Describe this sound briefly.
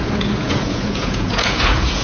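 Camera shutters of several press photographers clicking irregularly, some in quick runs of shots, over a steady low room hum.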